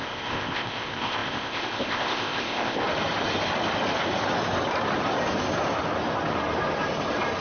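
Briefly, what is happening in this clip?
Steam train drawing into a station.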